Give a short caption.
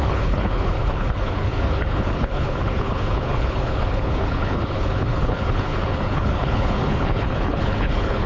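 Steady engine and road noise of a vehicle being ridden at a constant pace, with wind rushing over the microphone.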